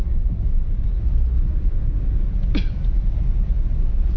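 A car driving slowly, heard from inside the cabin: a steady low engine and road rumble. A brief high squeak cuts across it about three seconds in.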